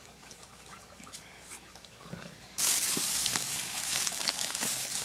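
A plastic shopping bag rustling and crinkling as it is handled. It starts suddenly about two and a half seconds in and goes on as a steady crackle; before that there are only a few faint clicks.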